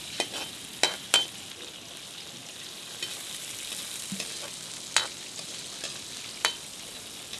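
Spices sizzling in hot coconut oil in a steel wok, stirred with a metal spatula that scrapes and clinks against the wok. There are several sharp clinks in the first second and a half and a couple more around five and seven seconds in.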